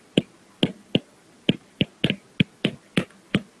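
Stylus tip tapping and clicking on a tablet's glass screen while handwriting a word: about ten short, sharp clicks at an uneven pace, roughly three a second.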